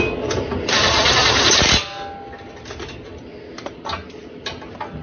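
Ryobi cordless impact wrench run up on a brake caliper bracket bolt to snug it: a short burst, then about a second of rapid hammering that stops suddenly. Faint clicks follow as the tool is handled.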